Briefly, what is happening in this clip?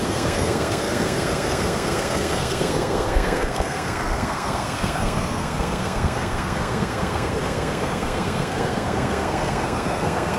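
Mountain headwater stream rushing steadily.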